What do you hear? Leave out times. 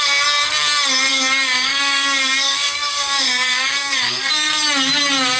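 Handheld rotary tool with an abrasive point grinding a metal part.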